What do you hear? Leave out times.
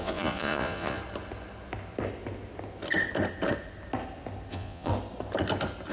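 Metal doorknobs turned and rattled against their latches, a string of irregular clicks and clunks.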